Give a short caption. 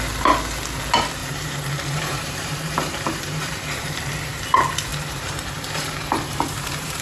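Wooden spatula stirring macaroni in masala sauce in a frying pan, knocking and scraping against the pan at irregular moments, while the pasta fries and sizzles. A steady low hum runs underneath.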